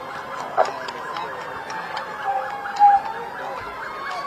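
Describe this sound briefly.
A distant siren wailing slowly.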